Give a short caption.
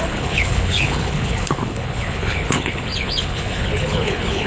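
Birds chirping in short, falling calls, with a few sharp clicks.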